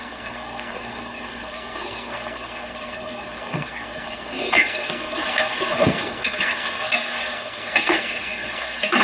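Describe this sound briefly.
Shrimp sizzling in garlic butter in a frying pan.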